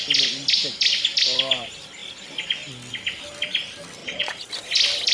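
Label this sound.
bird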